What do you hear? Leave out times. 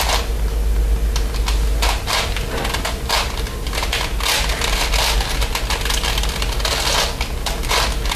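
Rapid plastic clicking and rattling of a puzzle cube being turned in the hands, in quick irregular runs with a couple of short pauses.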